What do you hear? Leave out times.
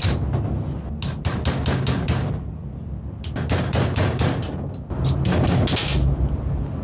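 Rusty manual typewriter mechanism clicking and rattling as its parts are worked by hand.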